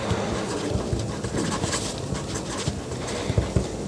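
Pen writing on paper: faint, irregular scratching and light tapping strokes of handwriting.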